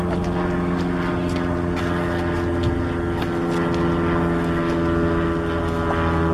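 An engine running steadily at an even, unchanging pitch.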